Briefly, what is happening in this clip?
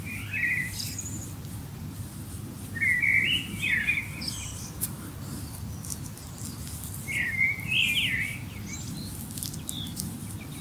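A bird singing faintly.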